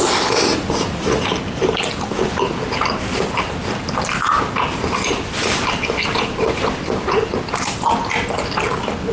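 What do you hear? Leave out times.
Close-miked eating sounds: a person biting and chewing bakso meatballs in spicy chili broth, with wet mouth smacks and clicks of a fork against the bowl.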